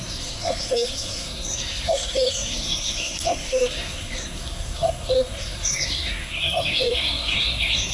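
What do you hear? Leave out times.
Birds singing.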